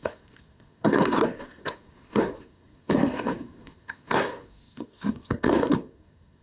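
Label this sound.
tool kit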